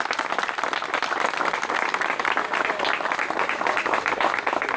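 A small group applauding: many hands clapping at once in a dense, steady patter.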